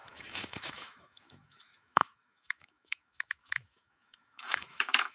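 Scattered short clicks and brief rustling noises, irregular and without any steady rhythm, with a denser cluster near the end.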